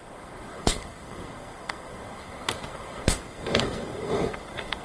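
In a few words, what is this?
cable connector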